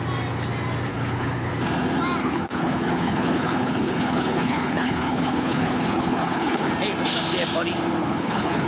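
Fire engine diesel running steadily while pumping a hose stream, with the spray hissing underneath. The engine note changes about one and a half seconds in, and a short, sharper hiss comes near the end.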